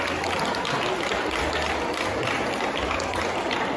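Audience clapping: many irregular hand claps over a general noise.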